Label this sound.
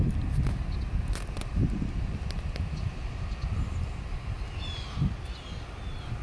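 crow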